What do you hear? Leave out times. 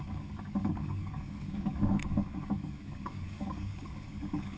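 Water rushing along the hull of a Laser II sailing dinghy under way: a low, steady rushing noise.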